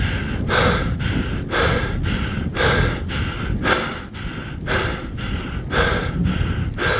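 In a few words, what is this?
breathing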